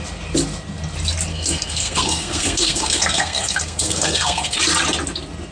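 Water running from a kitchen tap and splashing unevenly, stopping shortly before the end.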